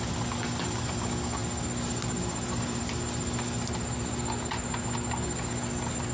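A paintbrush stippling epoxy into fiberglass cloth, making faint, irregular light taps and clicks, over a steady low hum and a thin high tone.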